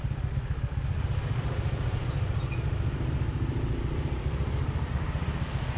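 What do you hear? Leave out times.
Yamaha Aerox scooter's single-cylinder engine idling steadily while stopped, a constant low rumble.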